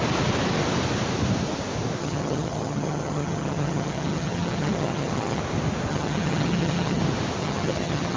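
Ocean surf breaking and washing up a beach in a steady, loud wash, with wind buffeting the microphone.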